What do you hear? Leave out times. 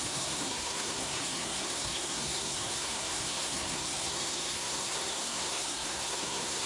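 Helicopter turbine engine running on the ground.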